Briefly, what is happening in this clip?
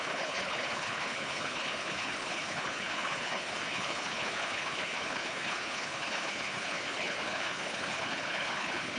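Boeing 737-800's twin CFM56-7B jet engines running at low thrust as the airliner taxis, a steady rushing whine with no change in level.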